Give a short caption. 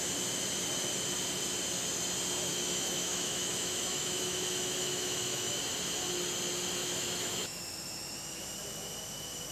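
Heavy railway crane's engine running steadily during a load-test lift, with a low drone and a steady high whine.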